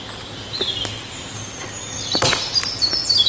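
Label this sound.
knife chopping wood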